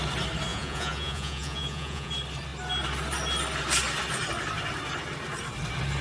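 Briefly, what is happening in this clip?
Heavy diesel dump truck engines running steadily while a truck tips and unloads stone and soil.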